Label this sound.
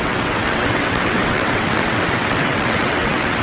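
ocean waves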